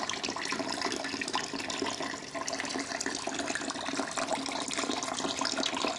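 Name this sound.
pumped water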